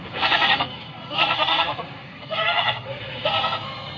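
Goats bleating: four calls, each about half a second long with a wavering pitch, coming roughly a second apart.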